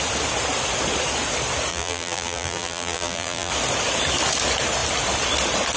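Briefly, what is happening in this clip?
Shallow rocky creek running steadily over stones.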